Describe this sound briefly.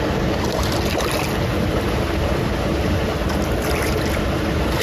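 Water splashing and churning at the surface of a hatchery pond as fish stir it up, with scattered sharper splashes.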